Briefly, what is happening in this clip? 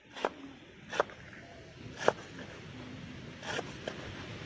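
Cleaver slicing lemongrass stalks on a wooden chopping board: about eight sharp, irregularly spaced knocks of the blade against the wood, the first and last the loudest.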